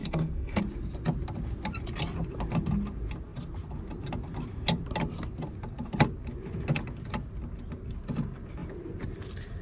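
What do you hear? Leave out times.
Hands refitting parts into the back of a BMW E60 plastic headlight housing.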